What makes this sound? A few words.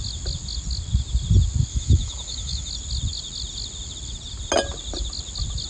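cricket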